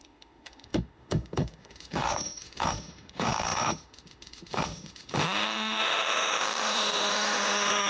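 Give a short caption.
Sportwerks Chaos 1/16 nitro RC buggy's small glow engine being pull-started: several short pulls on the recoil starter.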